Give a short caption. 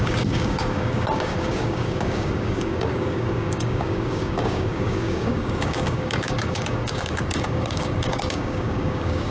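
Typing on a computer keyboard.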